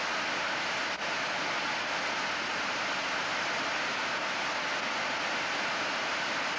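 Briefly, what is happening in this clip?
SimJet 1200 model gas turbine engine running on a test stand, a steady loud jet rush.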